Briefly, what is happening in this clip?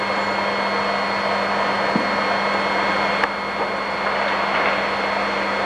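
Steady rushing noise with a steady hum, slowly growing louder, broken by a few small clicks.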